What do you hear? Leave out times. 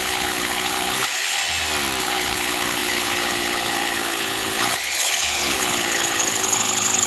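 Bosch Bulldog rotary hammer with a half-inch concrete bit drilling into a concrete slab, running steadily at a loud level.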